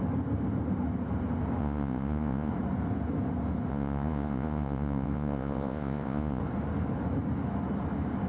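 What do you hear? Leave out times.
Running noise of an E5 series Shinkansen at speed, heard inside the passenger cabin: a steady low rumble that stays even throughout.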